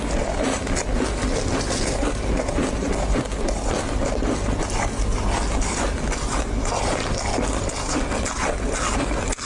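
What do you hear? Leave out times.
Close-miked crunching and chewing of freezer frost, along with gloved hands scraping and scooping frost from the freezer.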